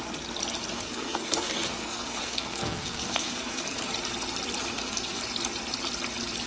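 Tap water running steadily from a spout into a plastic bucket in a stainless steel sink, splashing into the water already in it as the bucket fills.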